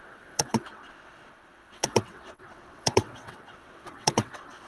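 Sharp clicks from someone working a computer, coming in quick pairs, four pairs about a second apart, over faint room hiss.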